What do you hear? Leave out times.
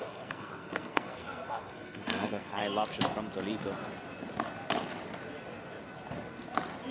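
Padel ball struck by rackets and bouncing on the court, a series of sharp knocks at irregular intervals.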